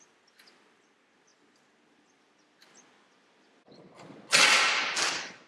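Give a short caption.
A Japanese yumi bow is loosed in kyudo: a sudden loud burst as the string is released and the arrow flies off.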